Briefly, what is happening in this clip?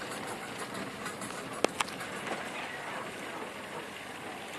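Car driving slowly on a dirt road: a steady rumble of tyres on the rough surface.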